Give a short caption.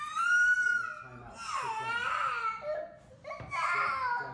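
Toddler crying, four long, high-pitched wails one after another.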